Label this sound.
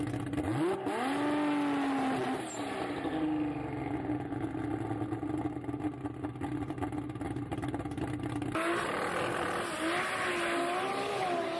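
race car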